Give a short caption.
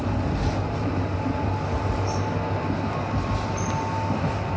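Tram running along its route, heard from inside the passenger car: a steady rumble of wheels on rails and the car body.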